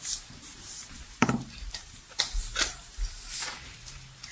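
A few faint, scattered taps and clicks of small objects handled at a table.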